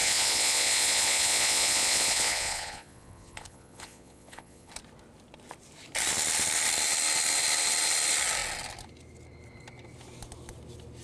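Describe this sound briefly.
Cordless electric ratchet with a 10 mm socket, spinning exhaust manifold nuts off their studs.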